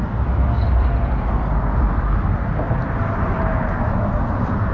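Steady low rumble of road traffic on the bridge, with no single sound standing out.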